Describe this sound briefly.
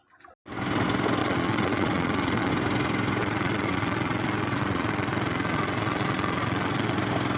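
A small river boat's engine running steadily under way, heard from on board.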